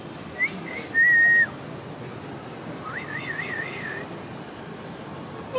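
Whistling: a brief short note, then a loud steady held note, then a warbling whistle that wavers up and down about five times. A cat gives a short meow just at the end.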